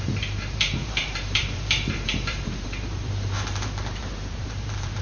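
Dry-erase marker writing on a whiteboard: a run of short, faint scratchy strokes over the first two and a half seconds, then a few more a little after the middle.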